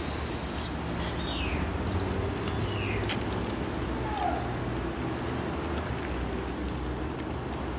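Outdoor ambience around a wood fire: scattered small crackles, a sharper click about three seconds in, and a few short bird chirps sliding down in pitch, over a low steady hum.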